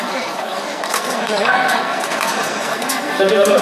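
Badminton racket hits on a shuttlecock during a rally, two sharp strikes a little over a second apart, echoing in a large sports hall over background voices.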